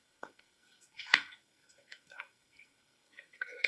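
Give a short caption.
Cardboard box of picture books being handled by a child's hands: scattered soft taps, scrapes and rubs of cardboard and book covers.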